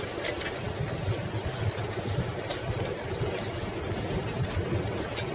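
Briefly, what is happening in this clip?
A 1995 Schwinn Classic Cruiser bicycle rolling along a paved path, heard from a camera mounted on the bike: a steady rumble and hiss of tyres and rushing air, with a few sharp knocks and rattles from bumps.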